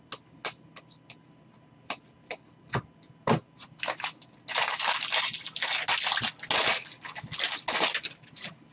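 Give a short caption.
A stack of baseball trading cards being thumbed and flicked through by hand.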